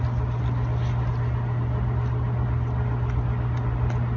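A steady low machine hum, with faint scattered clicks and scrapes of a small knife cutting the membrane as the hide is peeled back off a wolf's foot.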